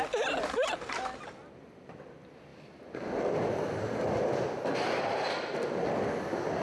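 Skateboard wheels rolling on a large vert ramp: a steady rumble that starts about two and a half seconds in as the skater rides across the flat bottom and up the wall.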